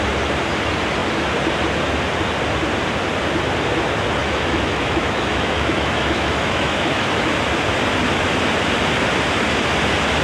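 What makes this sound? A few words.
wind in trees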